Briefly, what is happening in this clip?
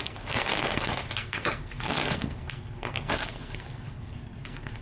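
Plastic wrapping crinkling and rustling as it is handled, in irregular bursts.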